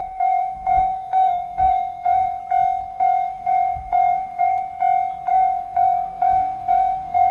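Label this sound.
level crossing bell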